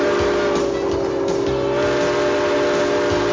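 Steam locomotive whistle held in one long, steady chord of several notes, its pitch wavering slightly, over the low rumble of the moving train.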